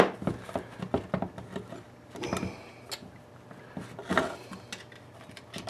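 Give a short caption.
Scattered metal clicks and knocks as a tiller's tine gearbox housing and tools are handled during disassembly.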